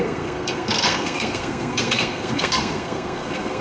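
Scattered light metallic clicks and knocks from hands pushing shut and handling the sheet-metal door of an electrical switchboard cabinet.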